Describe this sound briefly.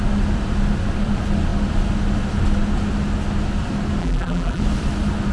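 Inside a tram.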